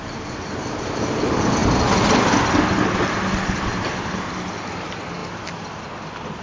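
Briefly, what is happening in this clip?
A road vehicle passing by.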